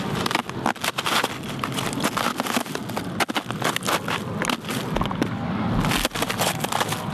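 Footsteps in sneakers crunching and crackling through a frozen crust of icy snow, the ice cracking underfoot with each step.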